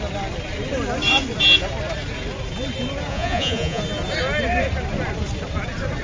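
Crowd of people talking over one another, with two short loud toots of a vehicle horn about one and a half seconds in, followed by a thin high tone lasting a couple of seconds.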